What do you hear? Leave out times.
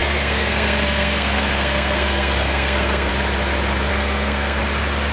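Large sawmill bandsaw running steadily, its blade sawing lengthwise through a big log over a constant low motor hum.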